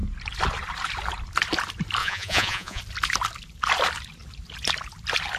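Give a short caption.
Hands splashing and sloshing through shallow muddy water in irregular scoops.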